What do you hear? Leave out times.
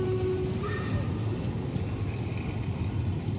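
A narrow-gauge passenger train's carriages rolling past at low speed, a steady rumble with clacking from the wheels and rails.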